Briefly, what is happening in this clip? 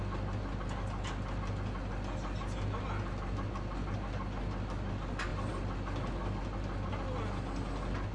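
A large truck engine idling steadily, with a few short metallic clanks of work on the truck.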